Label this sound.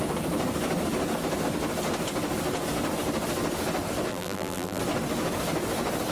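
steam train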